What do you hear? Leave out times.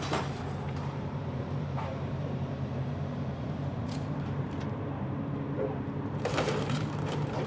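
Hydraulic excavator's diesel engine running steadily while its bucket tears into a wood-frame house.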